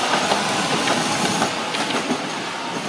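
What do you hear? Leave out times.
Tatra T3 tram passing close by on its rails: wheels rumbling and clattering with scattered knocks, a faint whine rising slightly in pitch. The sound fades as the tram moves away.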